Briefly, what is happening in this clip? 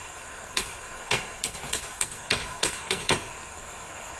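Hammer driving nails into a split-bamboo wall.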